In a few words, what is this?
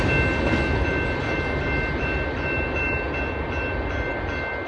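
freight train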